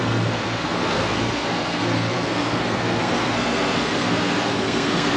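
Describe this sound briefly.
Boat's outboard motor running steadily at trolling speed, a low hum under the loud rushing wash of the wake and sea.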